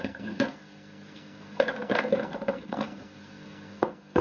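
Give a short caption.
Hard plastic parts of a baby-food steamer-blender being fitted and handled: a string of sharp clacks and knocks as the blade, jar and lid go into place, over a steady low hum.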